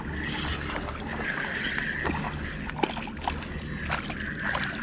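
Spinning reel cranked in two short spells during a retrieve of a small jig, with light clicks and rod handling noise.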